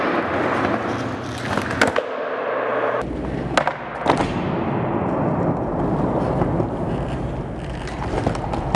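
Skateboard wheels rolling on a concrete skatepark floor, with sharp clacks of the boards hitting a few times: around two seconds in, twice near four seconds, and near the end.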